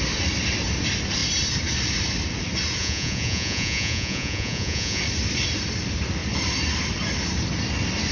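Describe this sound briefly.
Freight train of tank cars rolling steadily past on a curve: a continuous rumble of steel wheels on rail, with high-pitched wheel squeal from the bend.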